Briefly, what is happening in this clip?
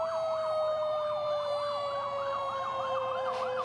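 Sirens of several passing fire trucks sounding at once: overlapping slow wails and fast yelps.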